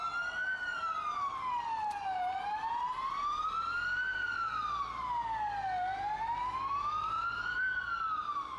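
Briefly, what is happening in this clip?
Ambulance sirens from a convoy.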